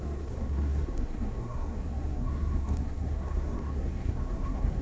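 Car's reverse-gear warning beep sounding inside the cabin, short even beeps about once a second, as the vehicle backs up over a low engine and road rumble.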